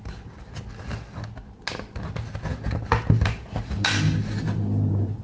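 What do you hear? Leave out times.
A flat pry tool scraping and levering along the seam of a screwless plastic remote-control case, with irregular sharp clicks and scrapes of plastic on plastic as the snap-fit halves are forced apart.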